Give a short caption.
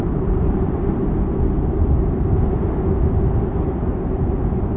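Train crossing the railway bridge.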